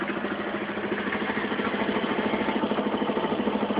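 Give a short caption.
1970 Honda CB cafe racer engine running through a black can silencer.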